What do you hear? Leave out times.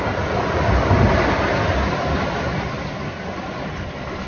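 Sea waves breaking on a rocky shore.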